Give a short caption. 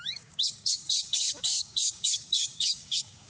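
A bird calling: a rising whistle.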